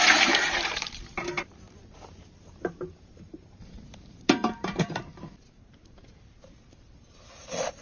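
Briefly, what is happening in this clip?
Water splashing in a steel bowl as chopped green beans are rinsed with water poured from a jug.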